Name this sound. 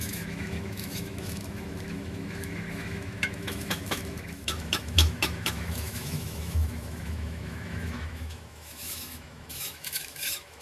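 engine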